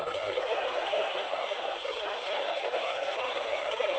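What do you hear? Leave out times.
Steady static hiss from a handheld emergency weather radio's speaker, tuned to a frequency with no signal.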